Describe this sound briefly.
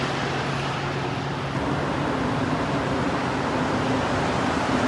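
Steady rumble and hum of a rubber-tyred Montreal metro train and station ventilation.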